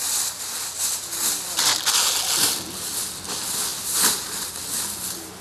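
Bissell PowerForce Compact upright vacuum running, with an irregular crackling rattle of dirt and cereal bits being sucked up. The hiss drops away near the end.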